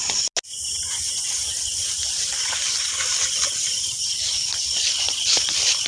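Steady high chirring of insects, with soft scattered footsteps in grass; the sound cuts out briefly about half a second in.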